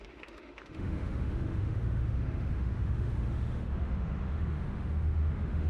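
Scattered hand clapping for about a second, then a loud, steady low rumble of city street traffic.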